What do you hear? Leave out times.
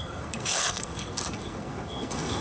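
A ferrocerium rod (fire steel) scraped hard with a knife spine.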